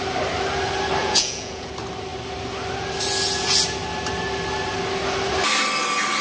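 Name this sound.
CNC router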